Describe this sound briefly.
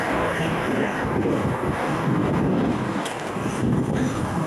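Steady rush of wind and road noise on a moving microphone.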